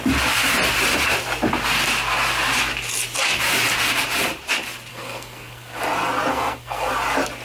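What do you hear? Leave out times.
Cloth rag rubbing in repeated strokes over a freshly glued, clamped pine board panel, wiping down the glued seams.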